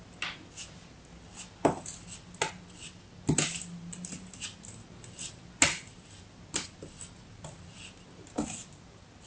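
Craft-knife blade cutting and scraping through a molded sand shape, heard as a quiet run of short, irregular scrapes and ticks as the sand crumbles away.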